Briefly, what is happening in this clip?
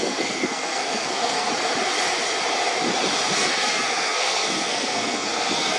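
Virgin Atlantic Airbus A330-300's Rolls-Royce Trent 700 turbofans running at low taxi thrust as the airliner taxis on the runway. The sound is a steady jet whine and rush.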